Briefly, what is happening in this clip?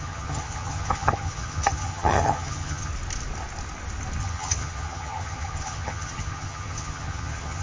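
Underwater ambience through a submerged camera: faint scattered crackling ticks over a low steady rumble.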